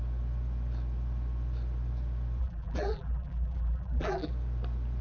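A cat hacking twice, about a second apart: two short retching heaves, which the owner takes for a cat trying to bring up a hairball.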